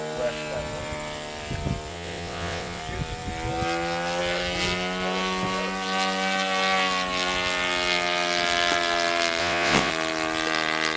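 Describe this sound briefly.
Propeller-driven radio-controlled model aircraft flying overhead.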